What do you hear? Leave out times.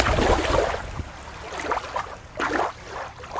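Small waves lapping and sloshing at the water's edge, in irregular washes.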